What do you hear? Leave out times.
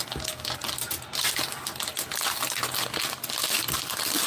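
Plastic wrapper of a football trading-card pack crinkling and tearing as it is peeled open by hand.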